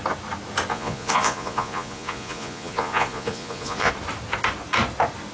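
Scattered small clicks and taps as SATA power and data cable connectors are handled and pushed onto the back of a 2.5-inch SSD in a metal drive bay. The loudest clicks come about three and a half and four and a half seconds in.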